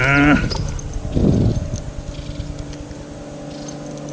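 A man's wordless cry rising in pitch, then a shorter one about one and a half seconds in, over the steady hum of an electric trolling motor.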